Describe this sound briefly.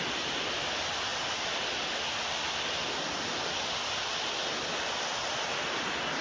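Pressure washer wand's high-pressure water jet spraying steadily against a stone-aggregate building facade, a continuous loud hiss as it blasts grime off the wall.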